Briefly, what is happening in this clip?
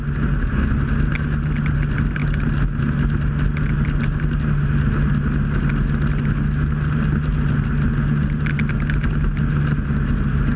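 Snowmobile engine running steadily at cruising speed, heard from on board the sled: a constant drone that holds one pitch throughout, over the rumble of the ride.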